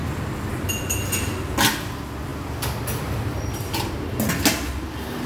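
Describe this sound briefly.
Steel lids knocking and clinking against glass biscuit jars a few times, one with a short metallic ring, over a steady low background rumble.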